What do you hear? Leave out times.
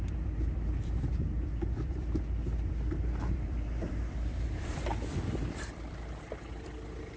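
Toyota 3C-TE 2.2-litre four-cylinder turbodiesel idling steadily.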